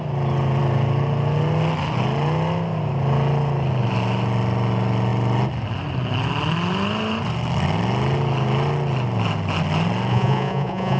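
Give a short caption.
Demolition derby cars' engines revving hard, pitch rising and falling again and again over a steady engine drone, with occasional sharp knocks from collisions.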